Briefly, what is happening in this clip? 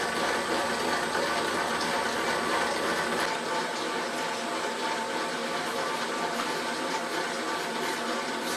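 Famag Grilletta IM 5-S spiral dough mixer running: its single-phase motor and drive give a steady whir with several steady tones.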